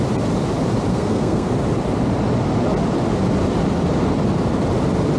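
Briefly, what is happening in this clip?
Steady rush of a river waterfall, white water cascading over rock ledges, with some wind on the microphone.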